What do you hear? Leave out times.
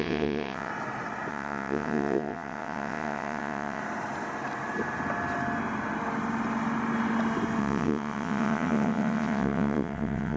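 Excavator's diesel engine running, with shovels knocking and scraping in wet soil.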